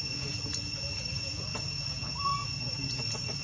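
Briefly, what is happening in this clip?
Insects droning at a steady high pitch.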